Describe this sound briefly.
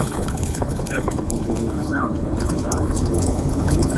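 Steady vehicle running noise inside a police patrol car.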